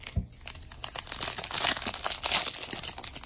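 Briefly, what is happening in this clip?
Foil wrapper of a Bowman baseball card pack crinkling as it is torn open by hand.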